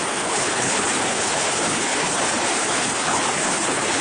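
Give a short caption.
Shallow mountain river running fast over rocks and riffles: a steady, unbroken rush of water.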